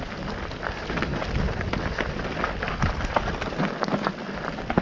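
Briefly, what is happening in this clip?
Mountain bike riding over a rough trail, picked up by an action camera: a constant rumbling hiss of tyre and wind noise, with many sharp clatters and knocks from stones and the bike's rattling parts.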